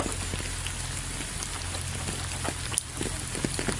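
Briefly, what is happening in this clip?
Steady rain: separate drop hits over an even hiss.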